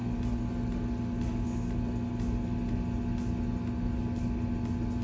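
A steady low electrical hum over a faint rumble, with no other clear sound.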